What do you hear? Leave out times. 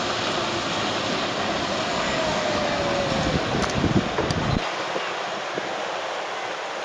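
Steady wind noise on the microphone, with a motorboat's engine faintly heard passing.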